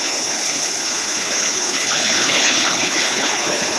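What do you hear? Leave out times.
Boeing 787 airliner on final approach with gear down.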